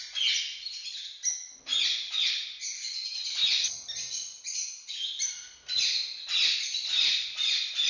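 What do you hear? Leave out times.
A flock of peach-faced lovebirds chattering, a dense run of shrill chirps and squawks.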